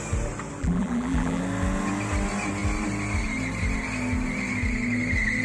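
Car engine revving as a car pulls away hard, with a steady high tyre squeal from wheelspin starting about two and a half seconds in.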